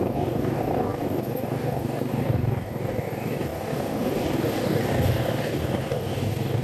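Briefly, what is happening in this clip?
Sendaren kite hummers, vibrating ribbons strung on bows fitted to bapangan kites aloft, droning together in the wind: a steady, loud, low buzzing hum that swells and eases a little.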